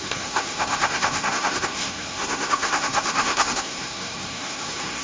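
Graphite pencil shading on drawing paper: three runs of rapid back-and-forth scratching strokes, each lasting about a second and a half, with short pauses between.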